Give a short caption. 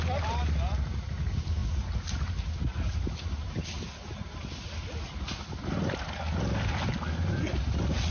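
Can-Am Renegade 1000 XMR ATV engine running stuck in deep mud water, revving in repeated surges as the quad is throttled and pushed to work it free.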